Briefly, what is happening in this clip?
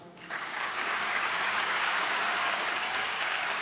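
Large audience applauding.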